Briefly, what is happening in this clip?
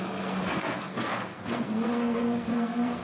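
Caterpillar 330B excavator's diesel engine running steadily while its demolition grapple works on a brick building, with intermittent cracks and knocks of breaking debris. A cluster of knocks and crunches comes late on.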